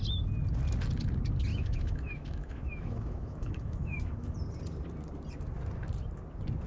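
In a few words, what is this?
songbird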